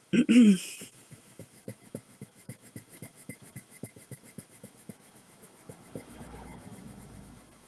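Coloring on paper: quick, rhythmic back-and-forth scratching strokes, about five a second, with a softer rubbing stretch near the end. It opens with a short vocal sound and ends with a single knock.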